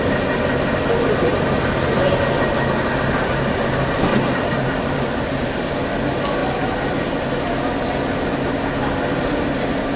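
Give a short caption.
Separator film slitting machine running: a steady mechanical hum with a constant high whine.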